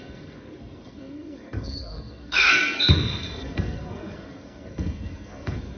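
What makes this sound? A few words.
basketball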